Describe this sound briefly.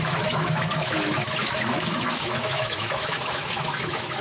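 A few faint clicks.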